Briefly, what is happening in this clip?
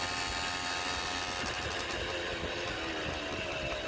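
Motorized bicycle's small engine running at speed.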